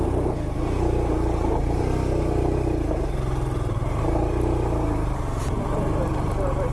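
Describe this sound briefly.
Royal Enfield Himalayan's single-cylinder engine running at low speed on a rough dirt climb, its pitch rising and falling as the throttle is worked.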